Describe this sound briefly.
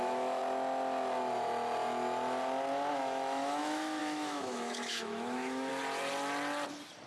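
Turbocharged 2JZ inline-six in a Honda drag car at full throttle.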